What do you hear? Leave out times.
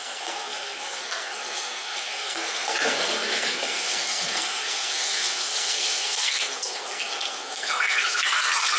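Kitchen mixer tap running into a clear pot holding an orchid in the sink, water splashing through the plant and pot, with a few sharp knocks along the way.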